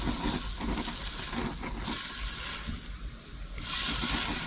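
Hot tempering oil sizzling in a bowl of cucumber chutney, a hiss that swells and fades in three surges.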